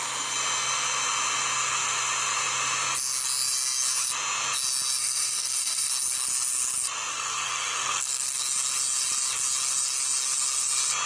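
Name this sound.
rotary tool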